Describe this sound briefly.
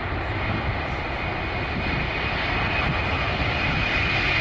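Boeing 747-400 jet engines at takeoff thrust through the takeoff roll, lift-off and climb-out: a steady roar with a high whine.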